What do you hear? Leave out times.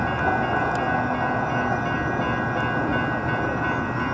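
Railroad grade-crossing warning bells ringing steadily as the gate arm comes down, the warning for an approaching train, over a steady low rumble.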